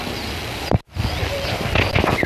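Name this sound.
birds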